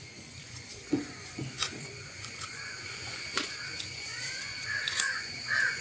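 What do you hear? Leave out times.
A bird calling repeatedly.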